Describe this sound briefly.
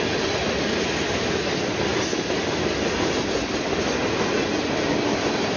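CN freight train of gondolas and tank cars rolling past, a steady, continuous noise of steel wheels on rail.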